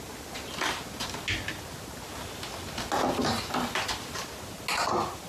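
Light knocks and clatter of brewing equipment being handled: a couple of taps about a second in, a cluster of clatter around three seconds, and a sharper knock near five seconds.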